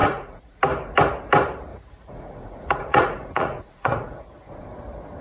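Wooden whack-a-mole cat toy clacking: about ten sharp wooden knocks in uneven groups, each ringing briefly, stopping about four and a half seconds in.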